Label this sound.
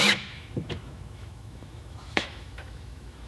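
cordless drill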